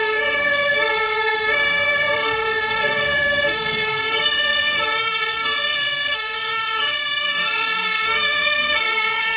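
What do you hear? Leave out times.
Several fire engines' two-tone sirens (German Martinshorn) sounding as the convoy passes, each stepping between a high and a low note, the sirens overlapping out of step with one another.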